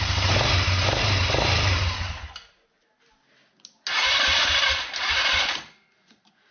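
A GY6 200 cc single-cylinder four-stroke ATV engine, still cold, idles without any valve tick after a valve-lash adjustment, then dies suddenly about two and a half seconds in. About a second and a half later the electric starter cranks it for nearly two seconds with a rapid pulsing, and it does not catch.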